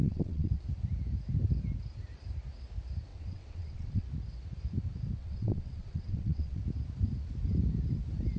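Wind buffeting the microphone in uneven gusts, with an insect in the grass chirping in a steady pulsing rhythm high above it.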